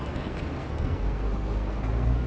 Berlin: Vermessungspunkt Maybachufer / Bürknerstraße - Klangvermessung Kreuzkölln ::: 10.08.2010 ::: 09:07